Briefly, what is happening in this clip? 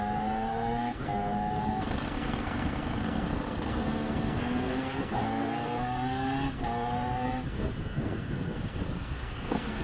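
TM SMR 125 supermoto with an HGS aftermarket exhaust accelerating through the gears. Its engine note rises in pitch and drops back at each upshift.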